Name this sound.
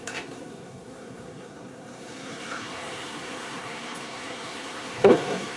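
sizzling pan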